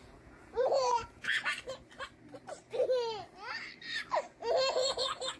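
Toddler laughing in a string of short, high-pitched bursts, starting about half a second in.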